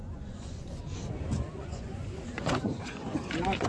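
Voices speaking in the background over a steady low rumble, with one sharp knock about two and a half seconds in and a voice speaking briefly near the end.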